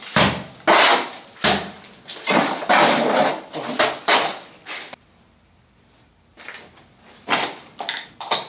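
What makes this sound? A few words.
trowel and mortar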